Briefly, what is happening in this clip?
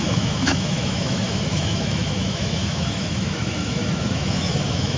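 Steady low rumble and hiss of outdoor background noise.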